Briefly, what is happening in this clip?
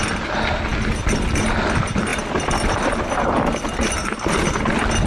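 Esker Japhy single-speed mountain bike rattling as it rides fast down a rough dirt singletrack: tyres crunching over ruts and rocks.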